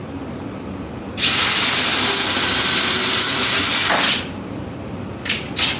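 Cordless drill running for about three seconds as a steady whine that dips slightly at the end, driving a screw while the router table fence is installed. Two light clicks follow.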